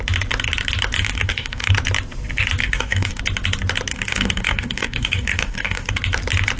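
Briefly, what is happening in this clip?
Typing on a Finder Works Tengu gasket-mount mechanical keyboard with an aluminium plate, lubed Gateron Mink linear switches and DMK Vintage keycaps.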